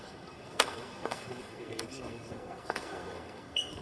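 A badminton rally: several sharp racket strikes on the shuttlecock, roughly a second apart, the loudest about a second in. A short squeak of court shoes comes near the end as a player lunges.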